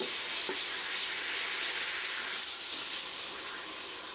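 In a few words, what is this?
coconut milk sizzling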